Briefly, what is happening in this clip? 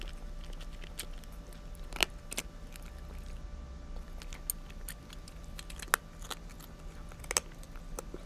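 Domestic cat chewing dry kibble: irregular sharp crunches as the pieces break between its teeth, a few much louder than the rest.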